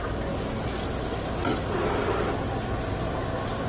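Parmesan-breaded tilapia fillets frying in oil in a skillet, a steady sizzle. One sharp knock comes about one and a half seconds in.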